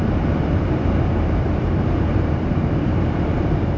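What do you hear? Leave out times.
Steady in-cabin drone of a Boeing 737-800 in cruise, heard at a window seat over the wing: its CFM56-7B turbofan engines and the airflow past the fuselage make an even, unchanging noise with a strong deep hum.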